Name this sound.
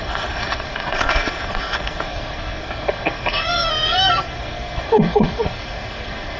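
kitten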